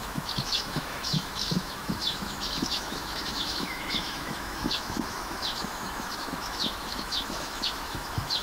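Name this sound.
bird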